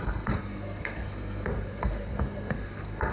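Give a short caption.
A spoon stirring a wet mix of grated onion and tomato in an earthenware tajine base, with irregular clicks and knocks of the spoon against the clay.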